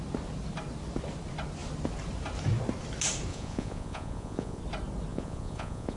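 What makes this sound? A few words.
clock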